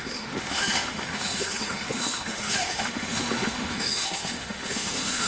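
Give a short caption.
Skewers of monitor lizard satay sizzling and crackling over charcoal as oil is brushed on with a bamboo brush, the hiss swelling and fading in irregular surges.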